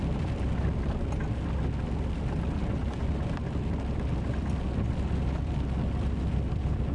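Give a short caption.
Inside a truck cab driving in the rain.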